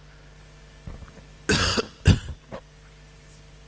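A person coughing: one loud cough a little under two seconds in, a second, shorter cough right after it, then a smaller throat sound.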